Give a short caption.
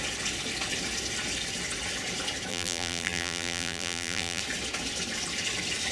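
A steady rushing hiss.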